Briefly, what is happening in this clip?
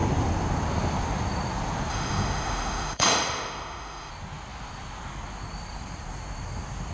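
Two revolver shots fired from horseback, blank rounds as used in mounted shooting.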